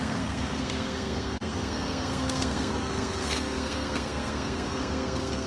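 Steady low mechanical hum with a few faint held tones, a motor or engine running, under general outdoor noise.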